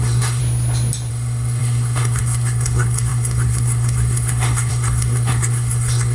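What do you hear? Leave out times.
Steady low electrical mains hum with a faint high whine. Over it comes a fast run of small ticks and clicks.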